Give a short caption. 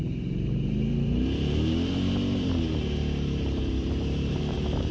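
Cammed, carbureted Chevy 350 Vortec V8 with dual Flowmaster Super 10 mufflers, heard from inside the pickup's cab.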